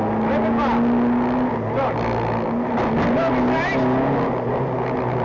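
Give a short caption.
A Fiat 126p's air-cooled two-cylinder engine driven hard on a gravel rally stage, heard from inside the car. The engine note climbs and drops again and again with throttle and gear, over scattered short clicks and rattles.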